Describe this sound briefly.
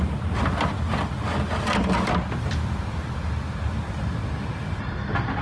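Metal lid being handled and set onto a tall aluminium steamer pot: a few clanks and scrapes.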